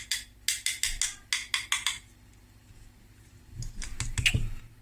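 Rapid sharp, light clicks of small metal parts, about a dozen in the first two seconds, then a short cluster of clicks and soft knocks near the end: a high-voltage selenium rectifier stick being tapped and prodded to free its discs and spring. The discs are stuck fast, welded to the case after the rectifier failed.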